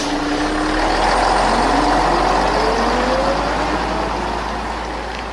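Heavy vehicle engine sound, a bus or truck accelerating: it starts abruptly with a short hiss, its pitch rises over a few seconds as it speeds up, then the sound slowly fades.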